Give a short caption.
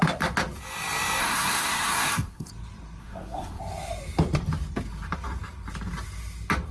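Cordless drill running in two bursts.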